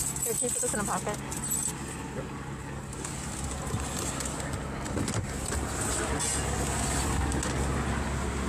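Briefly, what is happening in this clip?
Inside a car cabin.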